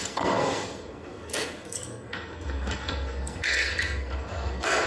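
Keys clinking and a motorcycle's locking fuel-tank cap being unlocked and flipped open: a handful of sharp metallic clicks and clinks, the loudest about half a second in.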